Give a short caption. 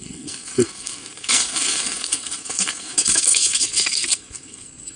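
After a faint start, a machete chopping and whittling green bamboo: rapid series of sharp blade strikes on the cane.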